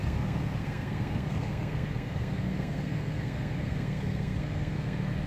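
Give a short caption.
Fire trucks' diesel engines running steadily at idle, a low constant hum over a wash of outdoor noise.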